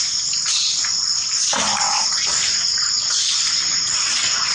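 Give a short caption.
Steady, high-pitched insect chorus droning without a break, with scattered short clicks and rustles over it.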